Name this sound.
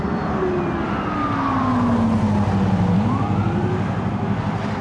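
fire engine siren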